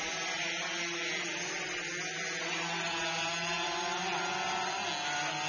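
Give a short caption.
Two-stroke underbone race motorcycles of the Yamaha F1ZR class running at high revs as they race past.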